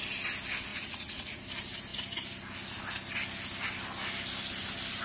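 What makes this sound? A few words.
air blow gun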